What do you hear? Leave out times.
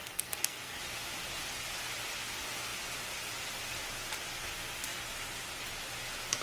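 Julienned radish sizzling steadily in a frying pan as it is stir-fried, cooking down in the water it releases. A few light, irregular clicks of a wooden spatula against the pan.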